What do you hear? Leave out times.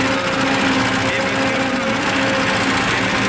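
Caterpillar excavator's diesel engine running steadily with a constant pitched hum while the bucket digs into soil.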